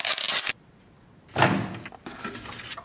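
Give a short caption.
Countertop microwave oven being loaded and started: plastic handling noise, a couple of knocks.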